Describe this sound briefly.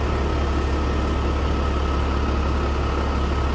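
A steady engine drone with a constant high whine.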